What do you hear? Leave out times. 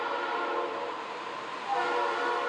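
Norfolk Southern diesel locomotive's air horn sounding two long blasts as the freight train approaches.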